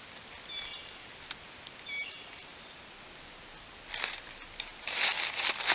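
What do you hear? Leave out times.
Footsteps crunching through dry fallen leaves.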